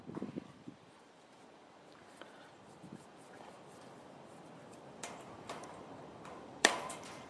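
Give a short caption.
Scattered sharp metallic clicks and ticks of galvanized wire mesh and pliers as hardware cloth is pressed against the armature and wire ties are twisted.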